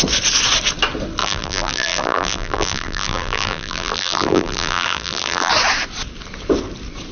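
Irregular rustling, scraping and clicking as hands handle a magnet-fishing magnet, its rope and a cloth close by, with clothing brushing near the microphone.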